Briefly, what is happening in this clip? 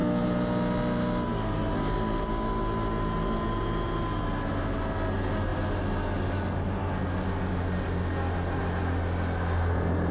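ATV engine running under way, its pitch shifting with the throttle.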